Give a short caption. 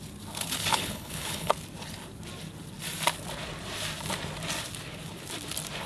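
Sand-cement chunks being crumbled and squeezed by hand in a basin of water, giving irregular crunching and crackling with wet squishing.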